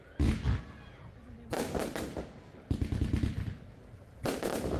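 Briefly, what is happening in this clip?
Lesli Smoke Elephant fireworks battery firing shot after shot.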